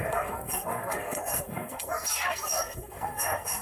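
Dogs barking and yipping in short, irregular bursts.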